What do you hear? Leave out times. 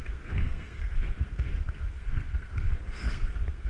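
Low, uneven rumble of a carried action camera's microphone on the move, with a steady background hum.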